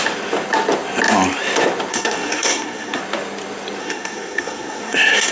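Small metal clicks and taps of fingers working a nut off the threaded throttle-cable end at a scooter carburetor's throttle bracket, with a short scraping rustle near the end.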